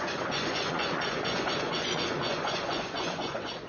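Audience applause: a dense clatter of many hands clapping, easing off a little near the end. It is the audience's show of support for answer A in a quiz vote.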